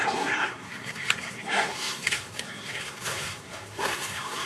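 Steel trowel scraping and spreading wet cement mortar on a concrete floor in a series of short strokes.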